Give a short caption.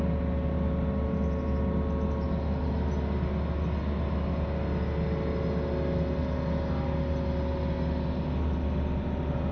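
Diesel engine of a compact construction machine running steadily.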